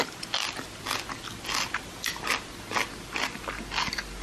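Mouth chewing a mouthful of crunchy dandelion-leaf kimchi with rice: irregular crisp crunches and wet mouth clicks, about three a second.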